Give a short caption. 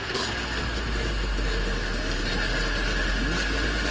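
Many dirt bike engines idling and blipping their throttles all around at once, overlapping rising and falling revs that grow louder.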